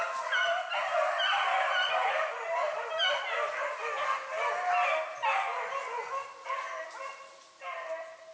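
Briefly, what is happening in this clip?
A pack of beagles baying together in full cry as they run a rabbit's trail.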